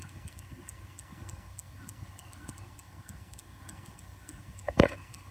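Thoroughbred horse cantering on grass: a steady, even rhythm of muffled hoofbeats. A single sharp knock about five seconds in stands out above it.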